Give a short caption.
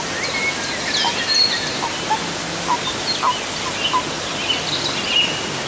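Small birds chirping and calling in short, high notes, scattered through a steady outdoor background hiss.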